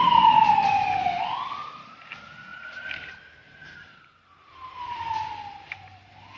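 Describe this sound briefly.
A siren wailing.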